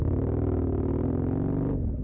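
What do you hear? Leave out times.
Motorcycle engine running hard while riding, its pitch climbing as it accelerates and dropping back several times as the throttle is shut off or a gear is changed.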